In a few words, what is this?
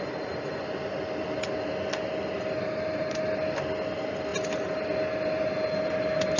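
bench fan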